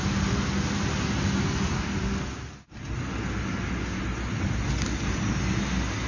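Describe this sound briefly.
Steady low vehicle rumble with a faint engine hum.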